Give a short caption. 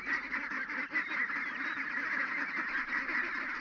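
A flock of white domestic ducks quacking noisily together as feed arrives.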